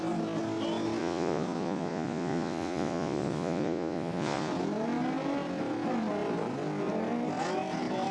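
Several race-car engines revving up and down as the cars pass on a wet track, their pitches rising and falling against one another. There is a short burst of noise about halfway through.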